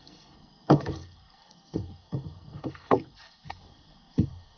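Hollow knocks and bumps on a kayak's hull, about seven in all, the sharpest about a second in, as a landing net and a freshly caught small largemouth bass are handled in the boat.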